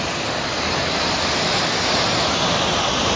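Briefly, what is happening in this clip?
A steady rushing noise that grows gradually louder.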